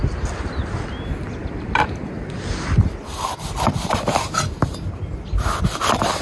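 Scattered light taps and knocks of vegetables and dishes being handled on a table. Near the end, a kitchen knife cuts a green bell pepper on a wooden cutting board with a few sharp knocks.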